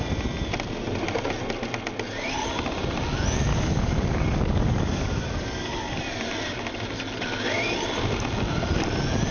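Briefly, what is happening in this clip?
Brushless electric motor of an ECX Torment RC truck whining, its pitch rising and falling again and again as the throttle is worked. Under it runs a steady rumble of tyres on asphalt, heard close up from a camera riding on the truck's roof.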